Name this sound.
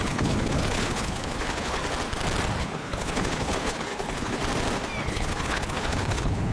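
gunfire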